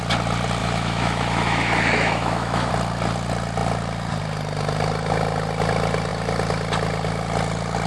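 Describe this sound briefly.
Porsche 996 Turbo's twin-turbo 3.6-litre flat-six idling steadily through an AWE Tuning aftermarket exhaust.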